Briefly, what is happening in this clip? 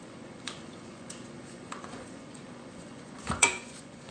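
Plastic spring clamps clacking as they are handled and clipped shut on a countertop: scattered sharp clicks.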